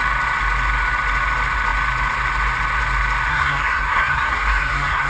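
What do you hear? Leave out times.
Open-cockpit biplane's piston engine idling steadily.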